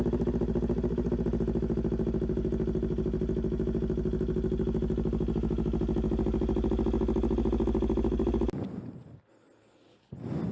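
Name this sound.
motorcycle engine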